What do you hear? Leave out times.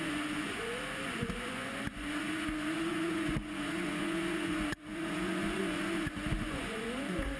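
Yamaha Apex four-cylinder four-stroke snowmobile engine idling.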